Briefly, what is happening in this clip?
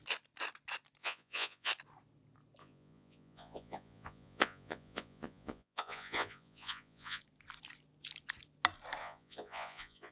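Kitchen food-prep handling sounds: scattered taps, knocks and scrapes of utensils on a ceramic bowl and cutting board, ending with clinks of a steel funnel and a glass jar as a chopped tomato mixture is spooned in. A low steady hum runs underneath.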